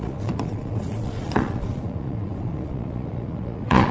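Light taps on a wooden tabletop, one about half a second in and a sharper one about one and a half seconds in, then a single loud, sharp knock near the end, over a low steady hum.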